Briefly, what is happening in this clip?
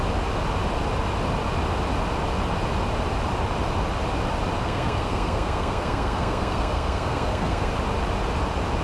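Steady, loud drone of a weight-shift microlight trike's pusher engine and propeller in level flight, mixed with wind rushing over a wing-mounted microphone.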